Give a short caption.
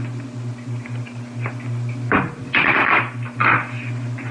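Oracle cards being shuffled and handled.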